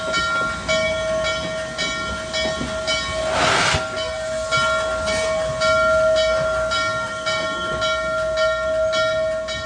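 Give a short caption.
Norfolk & Western J Class 611 steam locomotive rolling past: an even beat of exhaust chuffs over a constant high whine.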